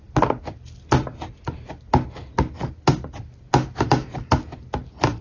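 Plastic-cased ink pad tapped repeatedly onto a rubber stamp to ink it: a quick, uneven run of light taps, about three to four a second.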